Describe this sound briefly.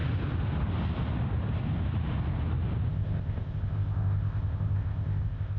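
A Sukhoi Superjet 100's twin SaM146 turbofan engines at takeoff thrust as the jet rolls away.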